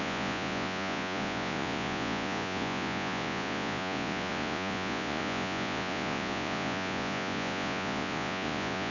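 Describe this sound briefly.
The 56 m Augrabies waterfall on the Gariep River: a big volume of white water plunging over a rock lip into a deep gorge, a loud, steady, even rush.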